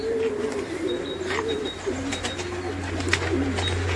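Domestic pigeons cooing: low, rolling coos repeated one after another, thinning out after about three seconds, with faint high chirps behind.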